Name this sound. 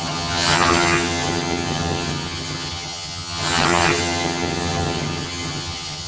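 truck engine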